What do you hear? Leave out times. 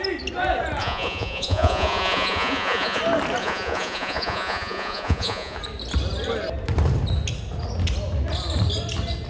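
Live basketball game sound in a large gym: a basketball repeatedly dribbled on the hardwood floor amid indistinct shouting voices of players and spectators.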